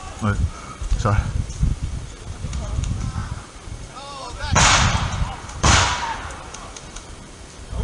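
Two sharp, loud bangs about a second apart, each with a short fading tail, the second slightly quieter: typical of airsoft pyrotechnic grenades going off. Low rustling and footsteps through leaf litter fill the first few seconds.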